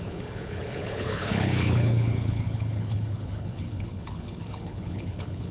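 A motor vehicle's engine passes by, growing to its loudest about one and a half seconds in and then fading back into a steady low rumble. A few faint clicks and rustles of wires being twisted come later.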